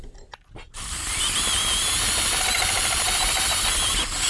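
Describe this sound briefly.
Ryobi cordless drill on low speed driving a hole saw through 1/8-inch-wall steel box tube lubricated with cutting oil.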